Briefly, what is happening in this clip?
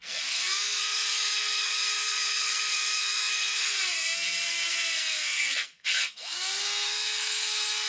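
Cordless drill-driver running in two long steady runs with a short break between, driving the bolts back into an RC truck's front chassis.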